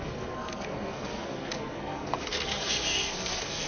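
Food-court ambience: a steady wash of room noise with indistinct background chatter and a few light clicks, and a brief hissing rustle about two and a half seconds in.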